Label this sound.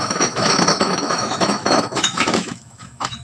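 plastic bottles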